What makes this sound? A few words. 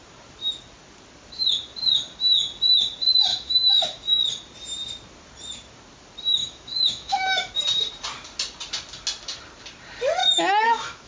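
dog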